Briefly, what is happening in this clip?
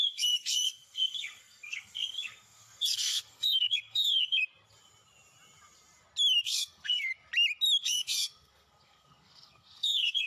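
Oriental magpie-robin (kacer) singing loudly in repeated phrases of quick, down-slurred whistled notes, with short pauses between phrases and a few sharper, higher notes.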